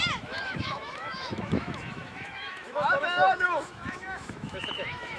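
Young players' high-pitched voices shouting and calling out on an outdoor football pitch, loudest just after the start and again about three seconds in.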